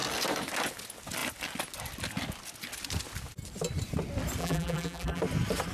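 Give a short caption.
Metal chain leads and snaps clinking, and dogs' claws clicking on pavement, as coonhounds are handled on leads: an irregular run of small clicks and jingles.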